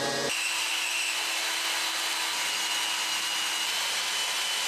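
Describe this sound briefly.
Electric angle grinder running against steel, heard in a string of clips that change suddenly.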